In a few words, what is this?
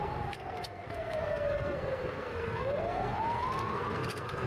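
siren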